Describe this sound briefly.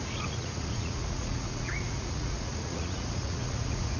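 Insects chirring in a high, evenly pulsing drone, with a few faint, scattered bird chirps and a steady low hum underneath.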